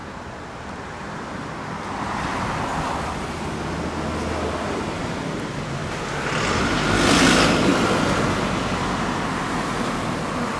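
Road traffic: cars passing on the street, swelling and fading, with the loudest pass about seven seconds in.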